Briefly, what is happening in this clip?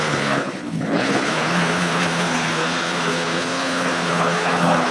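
KTM Duke stunt motorcycle's engine held at steady revs for long stretches, with the revs dropping and climbing back up a few times in between.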